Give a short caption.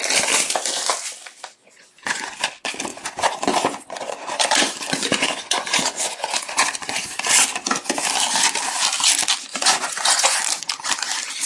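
A cardboard Prizm football-card mega box being opened and its wrapped packs torn and crinkled open, with cards shuffled by hand.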